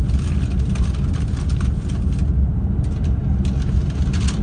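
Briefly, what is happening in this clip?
Steady low rumble of a JR E531-series electric train running on the rails, heard from inside the upper deck of a bilevel Green car.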